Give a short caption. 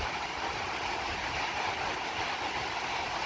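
Ocean surf breaking steadily, with wind rumbling unevenly on the microphone.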